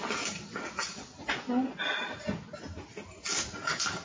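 Paper sticker sheet handled close to the microphone: soft rustling with short crackles and clicks as stickers are peeled from the backing, loudest in a burst about three and a half seconds in.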